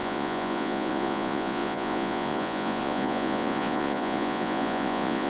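Ohmiya OC-18 centerless grinder running with its grinding wheel and regulating wheel spinning under power: a steady machine hum with a few held tones.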